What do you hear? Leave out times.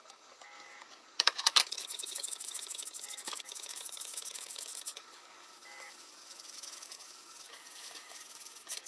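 Hand-work on a rusty diecast model car body.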